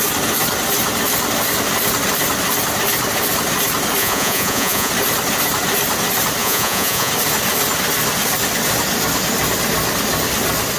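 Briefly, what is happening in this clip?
Buhrs ITM BB600 servo-driven envelope inserting machine running with its covers off: a fast, even, rhythmic clatter from its cycling mechanisms over a steady hiss.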